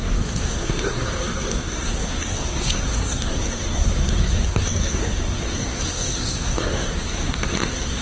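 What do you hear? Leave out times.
Sparse, irregular drops of rain tapping on an umbrella, over a steady high-pitched drone and a low rumble.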